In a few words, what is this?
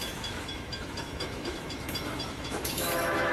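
train horn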